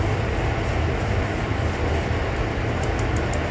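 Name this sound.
background noise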